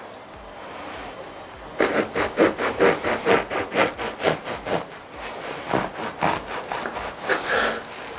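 Knife sawing through a crusty whole-grain loaf on a wooden cutting board, in quick back-and-forth strokes of about four a second. The strokes start about two seconds in, pause briefly, and resume near the end.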